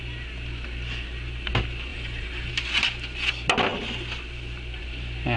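A few light clicks and knocks from objects being handled, the loudest about four seconds in, over a steady low hum.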